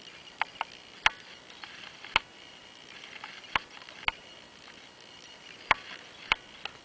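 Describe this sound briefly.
Handling noise close to the microphone: about a dozen irregular sharp clicks and taps over a faint breathy hiss.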